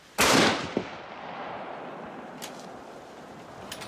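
A single shot from a Tikka .243 Winchester bolt-action rifle about half a second in, followed by a long echo rolling back off the surrounding hills for about two seconds. A few faint clicks come near the end.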